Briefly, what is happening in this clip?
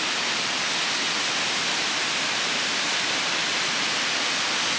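Fukuroda Falls, a wide multi-tiered waterfall, giving a steady loud rush of falling water.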